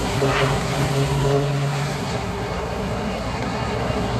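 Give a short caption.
Small gasoline engine of a wood chipper running steadily at full throttle, with short crackling bursts now and then as branches are fed in and chipped.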